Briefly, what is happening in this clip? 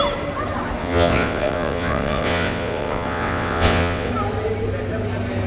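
Indistinct chatter of people in a busy lobby, over a steady low hum.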